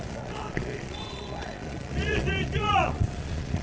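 Open-air football pitch ambience: a faint steady background with short shouted calls from players between about two and three seconds in.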